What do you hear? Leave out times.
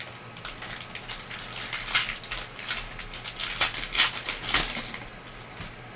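Foil trading-card pack being handled and torn open by hand, its wrapper crinkling and crackling. A few separate rustles come first.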